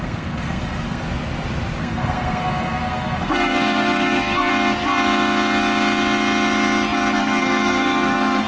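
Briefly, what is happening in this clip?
Truck air horns sounding over a steady background rumble: several shorter, quieter multi-note blasts.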